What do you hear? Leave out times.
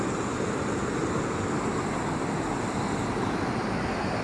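Steady rush of a fast mountain river running over rocks in whitewater rapids.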